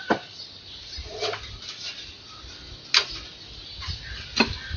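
Aluminium cooking pot and its lid clinking as the pot is set on a small wood-fired stove: four sharp, short clinks, irregularly spaced.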